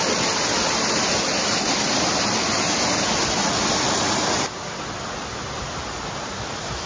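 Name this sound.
water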